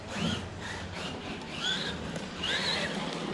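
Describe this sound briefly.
Traxxas Maxx 4S electric RC monster truck driving on grass: its brushless motor whine rises and falls several times with the throttle, over a steady rushing noise.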